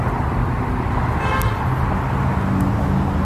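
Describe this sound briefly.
City road traffic noise: a steady low engine and tyre rumble.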